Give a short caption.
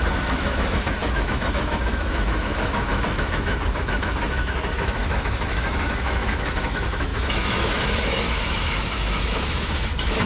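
An engine running steadily with a fast, even beat, under a loud hiss.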